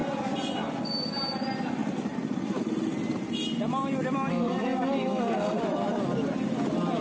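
Small scooter engine running as it is ridden slowly, a steady fast-pulsing drone, with people's voices over it in the second half.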